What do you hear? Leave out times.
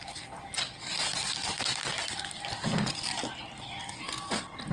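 A person biting into and chewing a doner kebab in flatbread.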